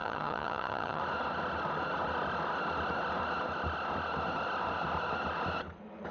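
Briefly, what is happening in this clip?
Manual Mazak lathe turning a large 17-4 PH stainless steel part: loud, steady machining noise with a high, hissing ring.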